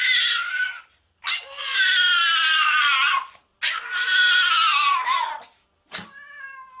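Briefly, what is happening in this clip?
Pet dog and cat calls.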